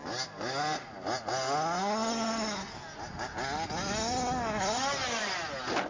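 Small two-stroke gas engine of an HPI Baja 5T 1/5-scale RC truck revving up and down as it is driven, its pitch rising and falling over and over with the throttle.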